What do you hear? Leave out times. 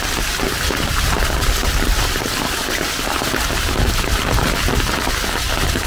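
Steady rain falling in a forest, a constant hiss with many close individual drops ticking on leaves.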